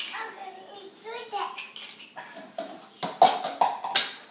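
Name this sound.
toy kitchen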